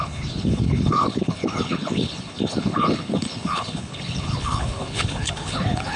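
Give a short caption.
Chickens clucking on and off.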